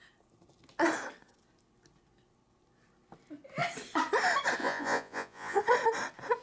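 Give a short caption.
Two women laughing and breathing hard with their tongues out, their voices garbled into giggles and breathy sounds, in several bursts with quiet gaps between.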